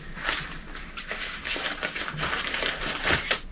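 Soft, scattered rustling and small clicks of packaging and a folded tripod being unwrapped and handled, with one sharper click about three and a half seconds in.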